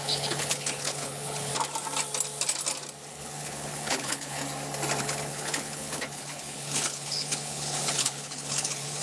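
JCB 3DX backhoe loader's diesel engine running steadily under load as the backhoe bucket drags through soil and broken asphalt, with scattered scraping clatter and knocks of stones.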